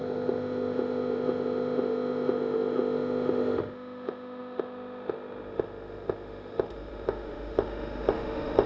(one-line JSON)
{"title": "Sound of Radio, performance, Toulouse, France - Extract of a sound performance in this wasteland", "date": "2017-12-16 20:33:00", "description": "An extract of the sound performance which proposes sound in headphones mixed by the field recording of this specific place of the waste ground. During the exhibition #Creve Hivernale#", "latitude": "43.63", "longitude": "1.48", "altitude": "138", "timezone": "GMT+1"}